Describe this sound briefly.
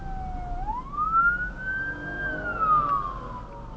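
Car road and engine noise heard from inside the cabin.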